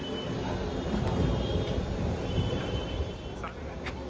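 Busy street-food stall ambience: a steady low rumble of street noise, with two sharp clicks a little before the end.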